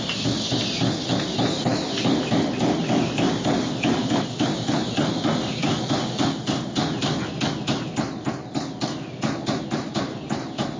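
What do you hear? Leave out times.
Servo-driven CNC turret punch press punching holes in a steel sheet.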